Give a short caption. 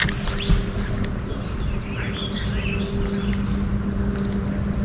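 Insects trill steadily at a high pitch under a faint low hum.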